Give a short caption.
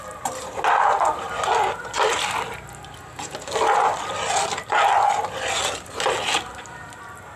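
Metal ladle stirring a watery rice-and-lentil mixture in a pressure cooker: a string of sloshing swishes.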